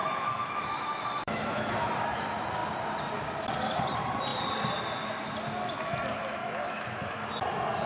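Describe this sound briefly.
Basketball game sounds in a large gym: a ball bouncing on the hardwood court in short sharp knocks, under steady indistinct voices of players and spectators that echo in the hall.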